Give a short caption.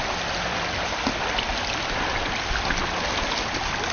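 Shallow river water flowing: a steady, even rush of running water.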